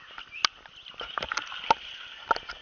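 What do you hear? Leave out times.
Swimming-pool water sloshing and lapping around a waterproof camera at the waterline, with many irregular sharp clicks and knocks.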